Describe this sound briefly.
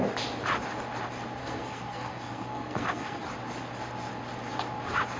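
Hands rolling a rope of soft pretzel dough back and forth on a granite countertop: faint rubbing with a few brief soft taps, over a steady low hum.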